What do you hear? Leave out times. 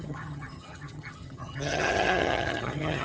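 Farm animals bleating.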